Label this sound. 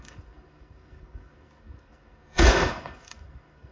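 revolver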